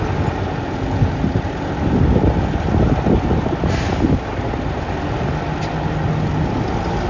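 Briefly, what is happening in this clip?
Heavy dump truck's diesel engine running, its rumble rising and falling as it works.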